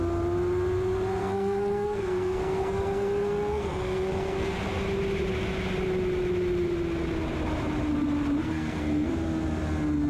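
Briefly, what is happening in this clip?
Motorcycle engine heard from on board at track speed, its pitch rising and falling as the rider accelerates, shifts and brakes through corners, over steady wind noise.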